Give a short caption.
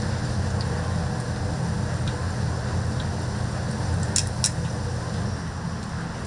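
Chicken deep-frying in oil, a steady sizzle over a constant low hum, with a few sharp clicks.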